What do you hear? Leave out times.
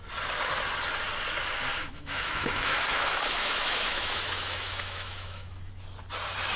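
Wooden rake dragged through unhulled paddy rice spread on woven straw mats, turning the grain for sun-drying.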